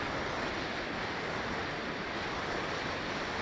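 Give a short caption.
Onboard sound of an FPV model plane: its propeller motor whines at a steady pitch, dips slightly and rises again with the throttle.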